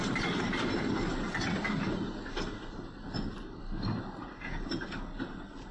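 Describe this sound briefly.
Model train of vans propelled slowly over the layout's track and points, wheels clicking irregularly over the rail joints with a running rumble.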